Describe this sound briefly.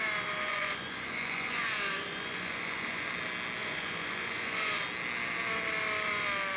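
Dremel rotary tool spinning a brass wire brush inside a Honda XR250 exhaust port, scrubbing out carbon deposits.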